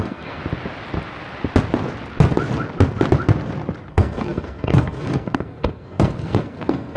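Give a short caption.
Aerial firework shells bursting in rapid succession.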